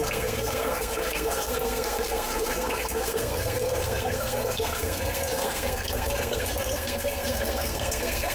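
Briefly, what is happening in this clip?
Water poured from a plastic cup over a person's hair as it is rinsed, splashing into a stainless steel kitchen sink.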